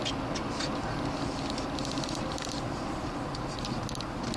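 Steady road and engine noise inside the cab of a Chevy Silverado pickup on the move, with several short bursts of light, high clicking or rattling.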